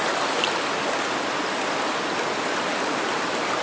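Fast river current rushing and swirling past a rock ledge: a steady rush of moving water.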